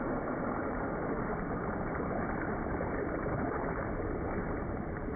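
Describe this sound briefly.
RC International Scout II scale truck churning slowly through a muddy puddle, with a steady low sloshing of water and a few faint clicks.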